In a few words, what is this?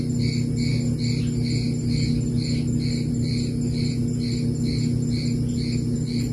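insect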